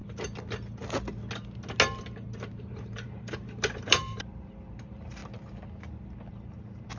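Hand tools on the truck's front suspension as the bolts are tightened back up: a quick, uneven run of small metal clicks and clinks, with two louder metal clanks that ring briefly about one and a half and three and a half seconds in. After that the clicks thin out and grow fainter, and a steady low hum runs underneath throughout.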